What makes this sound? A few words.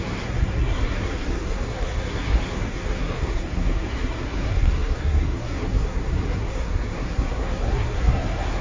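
bicycle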